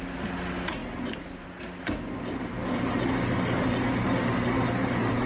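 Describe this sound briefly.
Electric stand mixer running steadily, its beater churning cloud slime in the bowl.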